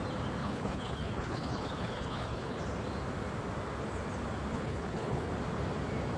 Hoog Buurloo, Apeldoorn, Nederland - Motorway Service Area 'Lucasgat’
Recording made while resting at the ‘Motorway Service Area Lucasgat’ on the A1 highway from Amersfoort to Apeldoorn. I placed my Zoom recorder for short time on the roof of my car. Slightly windy.